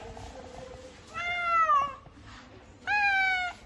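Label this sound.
cat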